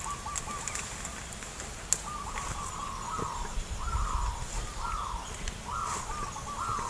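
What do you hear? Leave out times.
Steady insect buzz.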